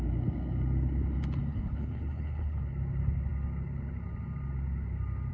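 High-rail truck's engine running as it backs slowly along the rails, a steady low rumble, with faint intermittent beeping over it.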